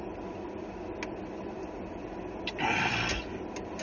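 Steady hum inside a parked car's cabin, with a brief louder rustle about three seconds in.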